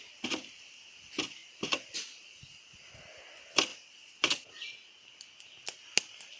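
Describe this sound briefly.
Hen pecking at a polystyrene foam box.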